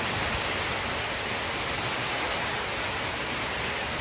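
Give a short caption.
Steady rain with low thunder rumbling several times.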